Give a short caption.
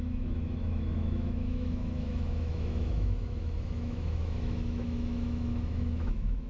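Volvo EC220 excavator's diesel engine running steadily under working load, heard from inside the cab. Over it the hydraulic whine rises and falls in pitch as the boom, arm and bucket move.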